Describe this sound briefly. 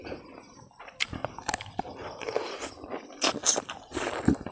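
Close-miked eating by hand: fingers working through garlic fried rice and meat.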